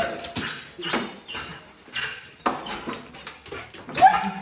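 A small dog whining and crying in several short bursts, the loudest about four seconds in, as it greets a visitor at the front door.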